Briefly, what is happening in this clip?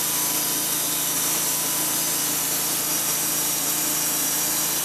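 Homemade bandsaw sawmill cutting along a hemlock log, its 22-horsepower V-twin engine running steadily under load.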